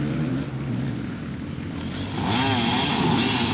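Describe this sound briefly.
A pack of motocross motorcycles with engines revving and wavering in pitch.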